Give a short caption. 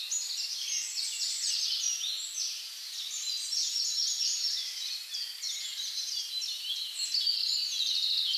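Many songbirds singing at once in a dense, overlapping chorus of chirps, trills and whistled phrases, with no traffic or aircraft hum beneath it.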